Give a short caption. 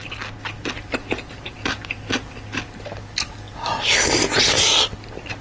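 Close-miked eating sounds of a person chewing curry rice: steady wet chewing with many small mouth clicks.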